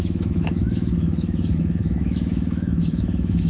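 A small engine running steadily at idle, a low even drone, with faint short chirps above it.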